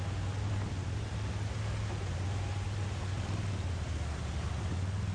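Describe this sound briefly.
ATV engine running steadily while riding, a constant low drone, mixed with a rushing noise of creek water and wind on the microphone.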